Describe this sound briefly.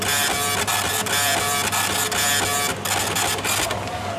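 A kitchen order-ticket printer printing.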